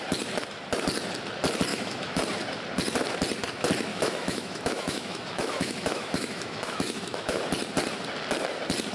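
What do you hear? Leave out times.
Consumer firework batteries (cakes) firing in a dense, continuous barrage.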